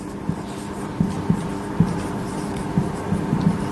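Marker pen writing on a whiteboard: faint, short strokes of the tip on the board, starting about half a second in and coming every fraction of a second.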